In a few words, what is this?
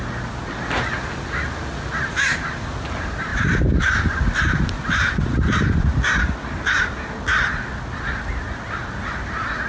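crow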